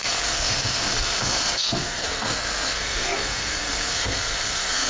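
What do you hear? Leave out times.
Corded electric hair clippers running with a steady buzz while shaving hair off a head. A few short clicks come at intervals through it.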